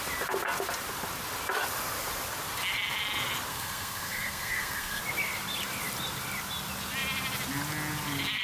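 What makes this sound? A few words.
polishing cloth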